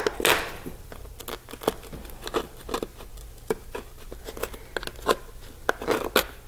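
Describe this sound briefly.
Single-edge razor blade scraping the old finish and guide-wrap thread off a bamboo fly rod section.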